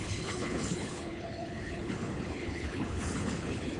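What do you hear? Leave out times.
Norfolk Southern freight train rolling past close by, its cars' wheels running steadily over the rails with a rhythmic clickety-clack. Brief high-pitched wheel squeals come through several times.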